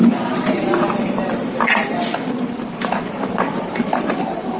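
Scattered clicks and taps of hand and screwdriver work on the plastic and metal parts inside an opened Birla mixer grinder's base, as its wire connections are fitted and tightened. The loudest knock comes about two seconds in.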